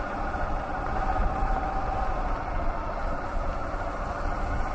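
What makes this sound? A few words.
electric motor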